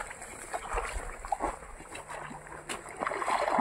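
A hooked tilapia splashing and thrashing at the surface as it is played in on a taut line through the shallows, with irregular small splashes. A steady high hiss runs underneath.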